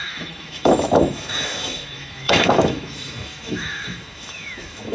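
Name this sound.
crow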